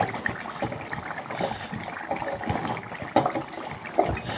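Freshly added carrot sticks sizzling in hot oil and fried masala in a kadhai, with scattered crackles and a few sharper pops.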